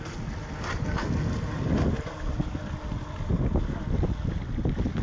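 Wind buffeting the microphone: a loud, gusting low rumble, with a faint steady hum for about a second midway.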